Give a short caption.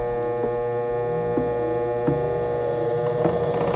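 Harbor Freight bench grinder's electric motor running, a steady hum with occasional light ticks.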